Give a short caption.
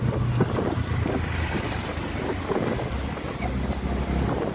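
Auto-rickshaw engine running under way, heard from inside the open cabin amid road traffic.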